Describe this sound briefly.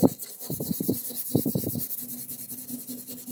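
Bristle paintbrush scrubbing a rusty steel axe head in a plastic tub of liquid.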